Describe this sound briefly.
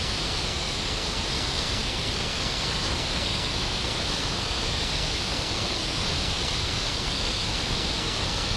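River water pouring over a concrete dam and crashing into white water and rapids below, a loud, steady rush of falling water.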